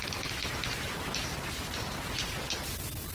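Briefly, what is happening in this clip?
Acrylic paint being stirred in a small plastic cup.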